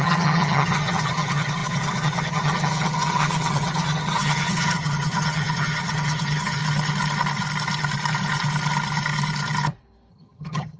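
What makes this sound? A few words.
food processor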